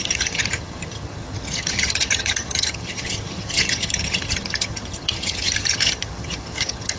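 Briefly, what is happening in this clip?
Pinecones handled and scratched up close: dry scales crackling, with many scattered sharp clicks and short scratchy rustles.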